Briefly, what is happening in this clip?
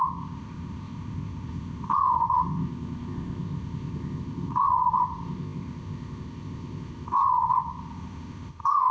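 Zebra dove (merbok/perkutut) calling.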